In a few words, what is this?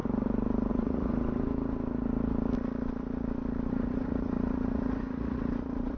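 motorcycle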